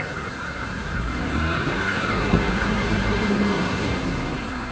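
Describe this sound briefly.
A vehicle engine idling low under a steady high hum.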